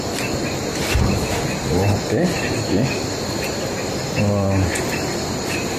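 Crickets trilling steadily in a faint high chorus at night, with a few short, low voice sounds and a single knock in the background.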